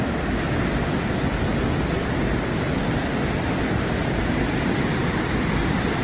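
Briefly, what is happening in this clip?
Water pouring steadily from concrete outlets and cascading over a weir into foaming water below, an even, unbroken rush.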